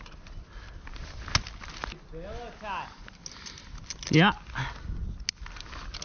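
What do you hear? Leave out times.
Ice tools being swung into steep water ice: irregular sharp strikes of the picks biting in, along with kicks and the clink of metal climbing gear such as carabiners on a quickdraw.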